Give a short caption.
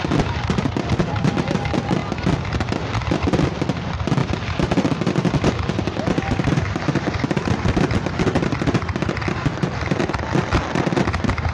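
Aerial fireworks in a finale barrage: shell bursts and crackling packed so close together that they run into one continuous loud rumble.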